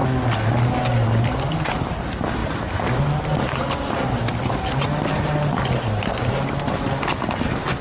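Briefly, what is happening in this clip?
Footsteps on a brick-paved path, a steady run of sharp taps.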